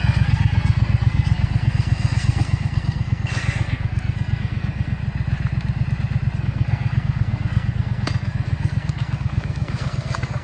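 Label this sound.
motorcycle engine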